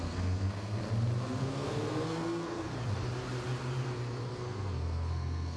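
A motor engine running, its pitch rising for a couple of seconds through the middle and then dropping back, over a steady hiss; the sound cuts off suddenly at the end.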